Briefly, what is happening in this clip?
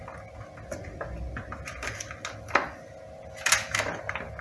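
Plastic packet of diced pancetta crinkling and rustling in gloved hands as it is opened and shaken out into a saucepan, with irregular crackles and light taps.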